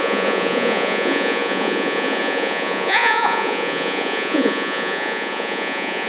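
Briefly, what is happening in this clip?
Handheld hair dryer running steadily, a constant blowing hum.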